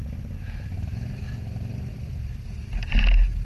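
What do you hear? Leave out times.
Can-Am Commander side-by-side's V-twin engine running steadily on the move.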